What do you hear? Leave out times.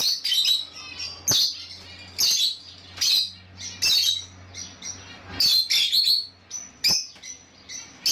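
Lovebirds chirping: a fast, almost unbroken run of sharp, high calls.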